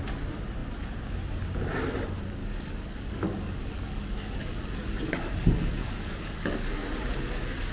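Snowy city street ambience: a steady low traffic rumble under a crackling hiss, with a few soft crunches spaced a second or more apart.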